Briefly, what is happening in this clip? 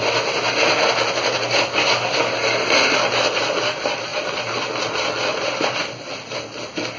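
Stirling 26mm Finest badger shaving brush swirling Siliski Soaps Frigid lather on a stubbled face.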